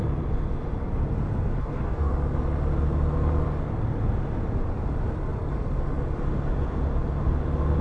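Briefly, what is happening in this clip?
Yamaha Fazer 250's single-cylinder four-stroke engine running under way, with wind noise over the microphone.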